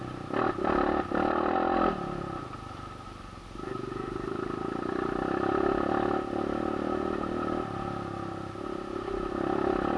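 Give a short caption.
Kawasaki KLX 150 trail bike's single-cylinder engine running under throttle on a rocky dirt track.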